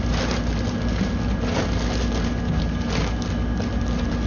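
Thin clear plastic bag crinkling in a series of short rustles as a fluffy faux-fur mini rug is pushed and pressed into it.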